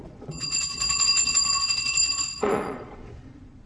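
A small brass handbell shaken hard, its clapper striking rapidly in a steady ring for about two seconds. A single loud thump cuts it off.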